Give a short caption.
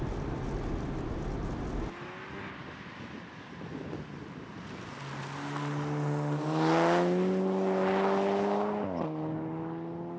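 Audi A4 B9 allroad with a stage 2 tune, catless downpipe and straight-piped Vibrant resonator and muffler exhaust, accelerating hard through the gears as heard from inside the cabin; the engine note climbs and drops back at each upshift.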